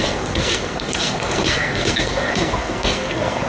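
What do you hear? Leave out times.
Close-miked eating sounds of a man eating rice and curry by hand: wet chewing and lip smacking.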